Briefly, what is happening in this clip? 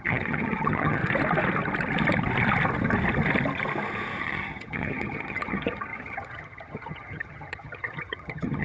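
Scuba diver breathing through a regulator underwater.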